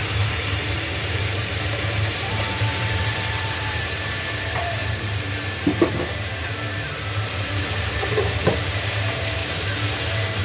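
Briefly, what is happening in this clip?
Green banana chunks and spice paste sizzling steadily in a frying pan over a steady low hum, with a few short clacks of a wooden spatula stirring them.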